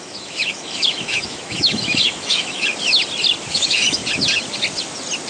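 A flock of small birds chirping, many short high chirps overlapping without a break.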